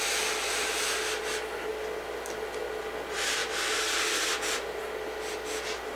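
A chalkboard being wiped clean by hand, an eraser rubbed across it in strokes, with the longest stretches of rubbing at the start and again around the middle.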